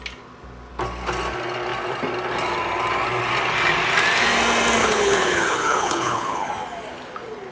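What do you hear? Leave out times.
KitchenAid stand mixer whipping cream with its wire whisk: a few light knocks.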